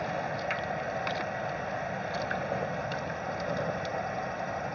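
Water sloshing and gurgling in a large aluminium stockpot as a bagged whole chicken is dipped up and down in near-boiling water to shrink the plastic bag around it, with a few light splashes over a steady low hiss.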